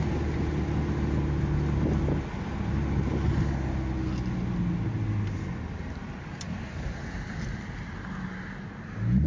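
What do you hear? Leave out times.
Honda Accord 3.0-litre V6 heard from inside the cabin through an OBX cat-back exhaust with the resonator and muffler deleted, accelerating hard: the engine note climbs and drops back several times as it revs through the gears.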